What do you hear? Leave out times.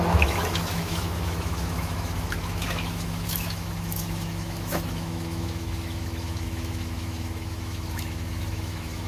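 Water sloshing, splashing and dripping as bristle filter brushes are swished through a koi pond filter's vortex chamber and lifted out to drain, with a few sharp knocks. A steady low hum runs underneath.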